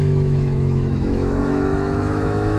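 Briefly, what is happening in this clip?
Yamaha MT-07's parallel-twin engine breathing through a full Mivv exhaust system, pulling under throttle while riding.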